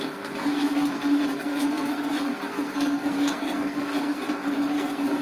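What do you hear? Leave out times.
A steady low hum with a continuous watery noise and fine crackling over it. The level stays even throughout.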